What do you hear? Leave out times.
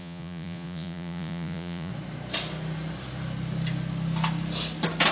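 Plastic wiring connectors and cables being handled and pushed together, with sharp clicks.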